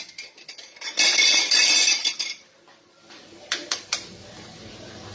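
Kitchenware clattering on a counter: a burst right at the start and a longer stretch of clinking and scraping, followed by three quick light clicks about four seconds in.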